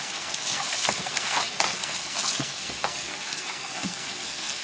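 Live mud crabs in a plastic crate, their hard shells and legs clicking and scraping against one another and the crate in irregular clicks.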